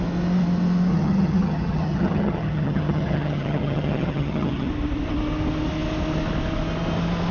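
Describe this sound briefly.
Sport motorcycle engine running at road speed under wind rush on the microphone, its pitch wavering with the throttle.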